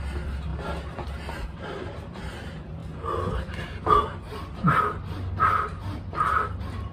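A man breathing hard from exertion: after a quieter start, sharp, loud exhales come about once a second from about two and a half seconds in.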